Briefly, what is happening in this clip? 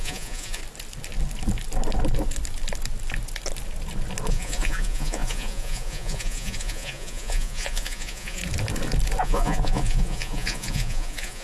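Muffled underwater sound through an action camera's waterproof housing: water swishing and bubbling with irregular low rumbles and small knocks as the diver moves in the water.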